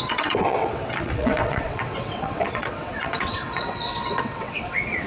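Light metallic clicks and taps of a spanner working the rocker-arm adjusting screw and lock nut during a valve tappet clearance adjustment on a diesel tractor engine. A quick cluster of clicks comes about half a second in, then scattered lighter ticks.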